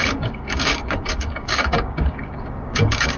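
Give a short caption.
Hand socket ratchet on an extension clicking in short, irregular runs as 10 mm bolts under a Jeep Wrangler JL are loosened.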